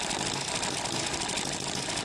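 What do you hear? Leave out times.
M94 model hit-and-miss engine started by hand-spinning its flywheels.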